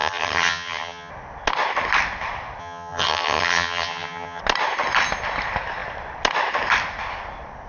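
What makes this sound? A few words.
gunshots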